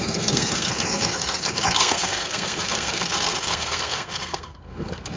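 Tamiya Bullhead RC monster truck's electric motor and gearbox running under load as it drags a weighted pull sled across gravel, with the sled's skid scraping through the stones. It starts suddenly and stops about four seconds in.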